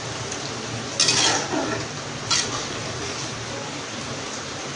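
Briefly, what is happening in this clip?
Spatula stirring a thin chickpea curry in a kadhai, scraping against the pan in several strokes.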